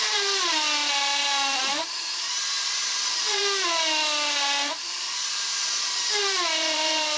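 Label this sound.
hammer drill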